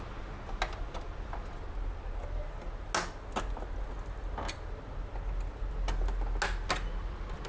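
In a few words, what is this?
printer casing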